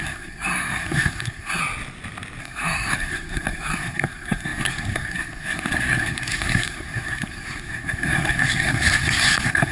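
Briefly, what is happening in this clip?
Skis running through deep powder snow.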